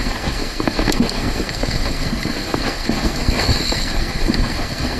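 Mountain bike rolling over a rocky dirt trail: irregular knocks and rattles from the tyres and bike bouncing over stones, over a steady low rumble of rolling.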